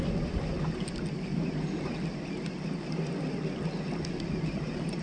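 Steady low hum of a fishing boat's engine under wind and sea noise, with a few faint ticks.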